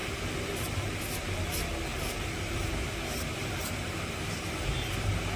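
Steady low hum and hiss of background noise, with a few faint light ticks as the thin lead wires of a rewound table-fan stator are handled.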